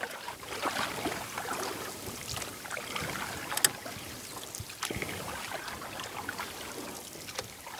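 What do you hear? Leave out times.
Kayak being paddled on a river: paddle blades splashing, with water washing around the hull in irregular strokes.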